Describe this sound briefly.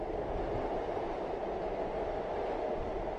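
Two R class steam locomotives hauling a heavy train past on an upgrade, exhaust chuffing steadily over rail noise.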